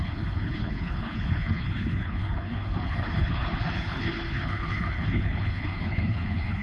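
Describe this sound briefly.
NR class diesel-electric locomotive running slowly: a steady low engine rumble with a faint steady whine above it.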